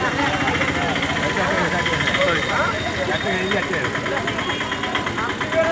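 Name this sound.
traffic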